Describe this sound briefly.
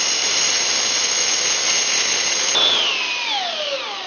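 Angle grinder's disc grinding the steel shaft of a meat-mincer auger while a cordless drill clamped in a vise spins the shaft, turning the shaft down in diameter so it will fit a drill chuck. The tools spin up with a rising whine.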